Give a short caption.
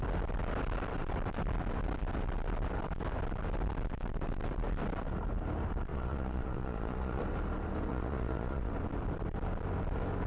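Motorbike ride: the bike's engine and tyres running steadily at road speed, with wind rushing over the handlebar-mounted camera's microphone, loud and unbroken.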